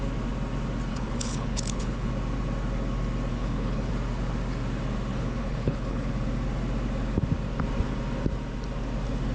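Steady low machine hum in a workshop, with a few light knocks as cast turbine housings are handled on the bench.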